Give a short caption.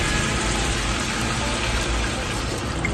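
Water poured from a glass measuring cup into a hot skillet of browned ground beef and tomatoes, over the steady sizzle of the pan.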